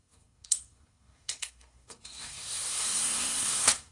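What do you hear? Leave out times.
DeWalt cordless drill-driver unscrewing automatic-transmission oil-pan bolts: a few separate clicks.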